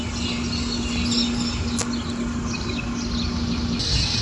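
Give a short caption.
Outdoor street ambience.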